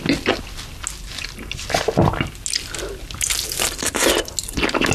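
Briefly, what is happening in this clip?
Close-miked eating sounds.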